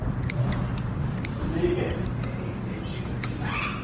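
Fine fly-tying scissors snipping a few times, sharp short clicks as they trim the leather worm body and foam egg of a fly in the vise, over a steady low hum.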